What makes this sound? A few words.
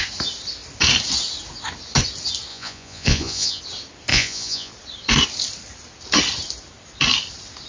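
pickaxe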